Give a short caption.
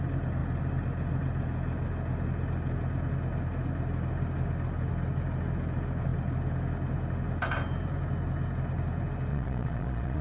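New Holland T7.270 tractor's diesel engine idling steadily while its rear cultivator drill folds up on the hydraulics.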